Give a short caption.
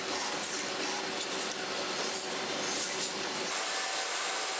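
Bench tapping machines running, threading holes in aluminium rack rail and enclosure extrusion.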